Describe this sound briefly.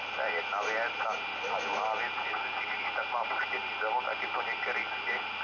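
Voices of CB operators coming over the speaker of a K-PO DX 5000 CB radio on FM.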